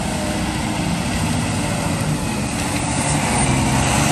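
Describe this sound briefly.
Diesel engine of a loaded Tata goods truck running as it pulls out and turns slowly past.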